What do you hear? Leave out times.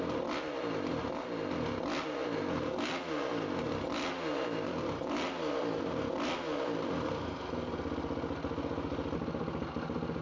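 Honda CRF450 single-cylinder four-stroke dirt bike engine, warming up.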